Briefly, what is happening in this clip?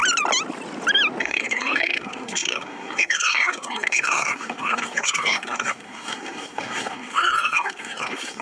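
Kayak paddling on open water: paddle strokes splash and knock against the plastic kayak.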